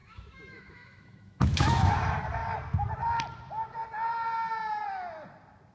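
Kendo exchange: a sharp crack of a bamboo shinai strike and foot stamp on the wooden floor about one and a half seconds in, followed by loud kiai shouts, the last one held for over a second and falling in pitch as it ends. Fainter kiai come before the strike.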